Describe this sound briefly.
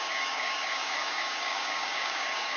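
Small handheld blow dryer running steadily, a rush of air with a steady whine over it, drying freshly applied ink on a cloth tea towel.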